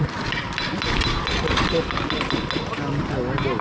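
A quick, irregular run of light, sharp taps or clicks, several a second, dying away about three seconds in.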